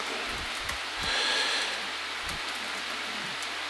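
Steady background hiss with a few faint clicks of keys being typed on a computer keyboard.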